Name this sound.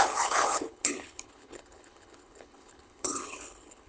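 ladle stirring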